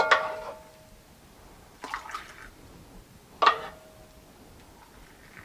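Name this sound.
whisk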